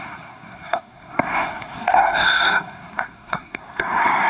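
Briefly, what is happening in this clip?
Close-miked ASMR mouth sounds: a string of sharp, wet clicks spaced irregularly, with soft breathy whisper-like noise in between.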